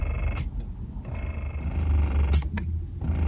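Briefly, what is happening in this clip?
Electric breast pump running.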